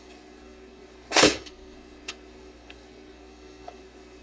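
Admiral suitcase record player's automatic changer mechanism cycling: one loud clunk about one and a half seconds in, then a couple of faint clicks, over a steady low hum from the running turntable.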